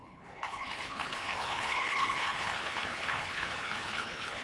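Audience applauding, swelling up about half a second in and slowly tapering off toward the end.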